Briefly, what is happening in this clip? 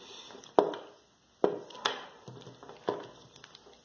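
Small wire cutters squeezed again and again on a Kryptonite steel cable bike lock, making irregular sharp clicks as the jaws bite at the coated steel cable without getting through.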